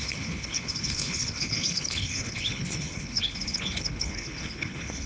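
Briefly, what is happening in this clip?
Insects, likely crickets, trilling steadily in the grass.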